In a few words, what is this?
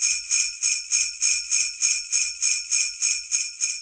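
sleigh bells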